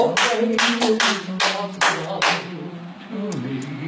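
Hand clapping in a steady beat, about two to three claps a second, stopping about two and a half seconds in, with a low voice holding a note underneath.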